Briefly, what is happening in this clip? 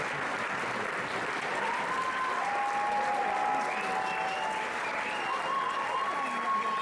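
Theatre audience applauding steadily, with scattered voices calling out over the clapping.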